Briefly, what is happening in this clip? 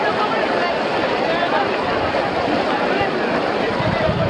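Large crowd chattering, many voices at once with no single one standing out, over the steady splash of fountain jets. Wind rumbles on the microphone now and then.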